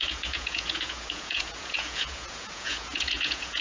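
Typing on a computer keyboard: short runs of keystrokes with brief pauses between them.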